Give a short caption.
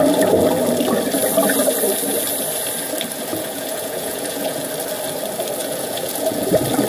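Scuba diver's regulator breathing underwater.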